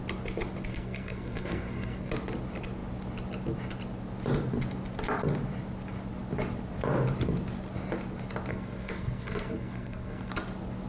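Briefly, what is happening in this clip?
Hex screwdriver tightening screws into aluminium channel brackets: scattered light metal clicks and ticks.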